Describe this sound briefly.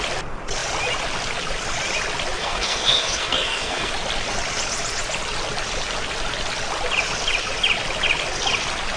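Running water in a stone-lined channel making a steady rush, with short runs of small bird chirps several times.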